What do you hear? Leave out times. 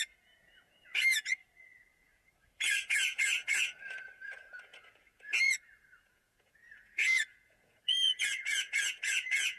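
Parakeets squawking.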